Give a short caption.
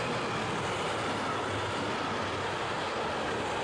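Container freight train's wagons rolling past at close range.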